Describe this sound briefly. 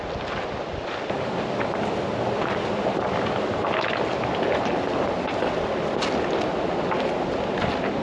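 Footsteps on a rocky, stony trail with wind noise on the microphone.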